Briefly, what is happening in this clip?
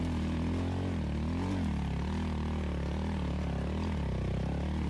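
Honda Grom's single-cylinder four-stroke engine through an Arrow X-Kone exhaust, revving up and down again and again under throttle while the bike is ridden off-road over dirt trails.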